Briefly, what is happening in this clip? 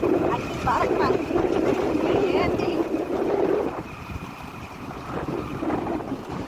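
Wind buffeting the microphone on a moving motor scooter, with the scooter's engine running underneath.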